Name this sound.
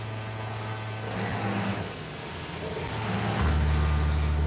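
sewing machine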